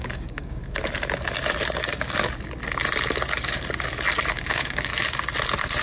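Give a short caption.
Plastic bag of frozen broccoli cuts crinkling as it is squeezed and shaken out over a pot.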